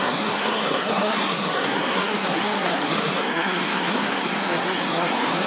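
Small trout stream rushing steadily over a riffle of rock ledges and white water.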